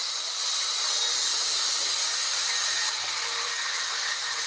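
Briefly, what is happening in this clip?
Band sawmill running and cutting through timber: a steady, loud, high-pitched rushing noise.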